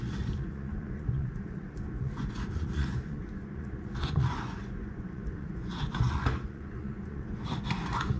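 A sharp kitchen knife scoring lines across the skin of a whole, scaleless lookdown fish on a wooden cutting board: a series of short scraping strokes every second or two.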